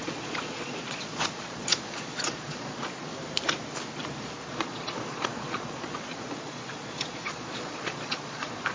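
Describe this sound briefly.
Close-miked chewing and biting of a spicy papaya salad meal with raw vegetables, with irregular crisp crunches scattered throughout.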